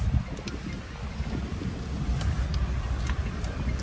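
Uneven low rumble of wind buffeting the microphone, with a few faint clicks.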